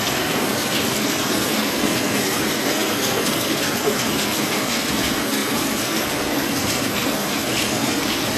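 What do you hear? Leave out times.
Heavy rain pouring down steadily onto flooded ground.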